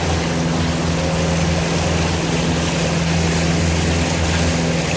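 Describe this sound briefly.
Boat engine running steadily with a constant low hum, over a steady rush of water and wind.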